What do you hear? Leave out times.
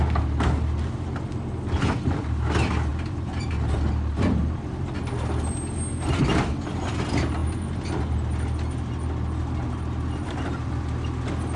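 Automated side-loader garbage truck's natural-gas engine revving up and down as its hydraulic arm lifts and tips wheeled trash bins into the hopper, with clanks and knocks of the bins and falling trash.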